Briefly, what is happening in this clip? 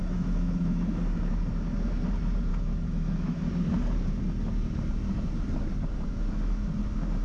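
ATV engine running steadily while riding along a gravel trail, heard from the rider's seat, with its pitch drifting a little as the throttle changes.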